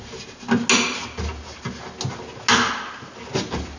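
Two sharp clicks about two seconds apart, with fainter handling knocks between them: wiring-harness plugs being pushed into a car radio amplifier.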